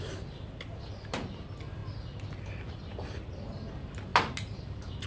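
Spoon and fork clinking and scraping on a ceramic plate while someone eats, with a few sharp clinks, the loudest pair near the end.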